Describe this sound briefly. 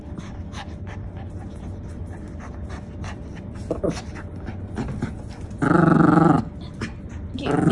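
A small dog growling in play.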